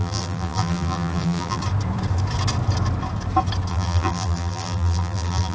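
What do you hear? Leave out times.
Small metallic clicks and ticks of steel bolts and washers being handled and threaded by hand into a steel bracket on a rock slider rail.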